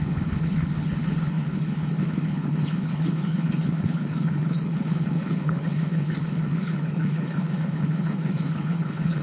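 Riverside countryside ambience: scattered short, high-pitched chirps and squeaks from small wild creatures over a steady low hum.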